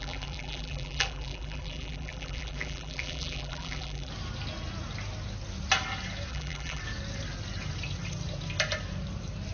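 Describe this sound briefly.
Street food stall ambience: a steady hiss over a low hum, broken by about six sharp clinks of cooking utensils, with faint voices.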